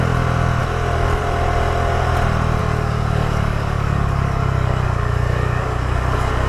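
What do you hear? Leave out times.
Bajaj Dominar 400 motorcycle's single-cylinder engine running steadily under way.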